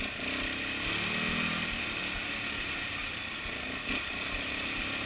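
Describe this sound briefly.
Quad bike (ATV) engine running as it is ridden along a rough dirt track, the revs rising and easing off several times. Short knocks and rattles come through now and then.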